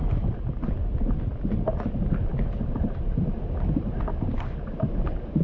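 Heavy rain falling through forest, with irregular close taps of raindrops hitting the camera and rain gear, and low wind noise on the microphone.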